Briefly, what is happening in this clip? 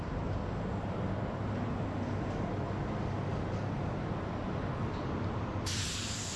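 Compressed-air paint spray gun hissing in bursts.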